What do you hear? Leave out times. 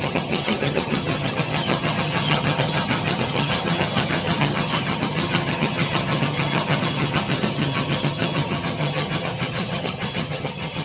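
Battery-powered toy steam-locomotive train running on plastic track laid through shallow water: a steady hissing, rattling run that swells and fades.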